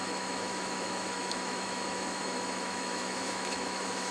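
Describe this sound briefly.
Steady machine hum and hiss.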